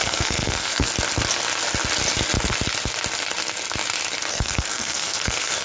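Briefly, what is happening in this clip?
Whole slit baby brinjals frying in mustard oil in an iron kadhai, a steady dense sizzle full of fine crackles.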